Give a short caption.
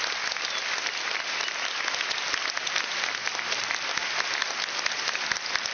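An audience applauding: dense, steady clapping from many hands.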